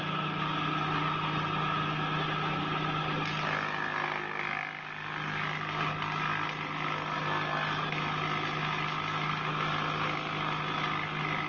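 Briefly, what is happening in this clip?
Wood planer machine running steadily, a hum with a whine above it, as boards are fed across its cutter head and planed.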